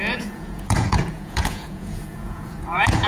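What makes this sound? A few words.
ball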